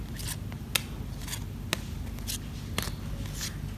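Pokémon trading cards being flipped one at a time through a stack held in the hand, each card giving a faint crisp click, about two a second, the loudest near the end.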